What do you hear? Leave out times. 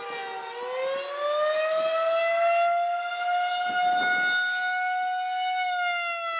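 Federal Signal 2001-SRNB rotating electromechanical siren sounding the attack signal. It is a wail that climbs quickly, holds.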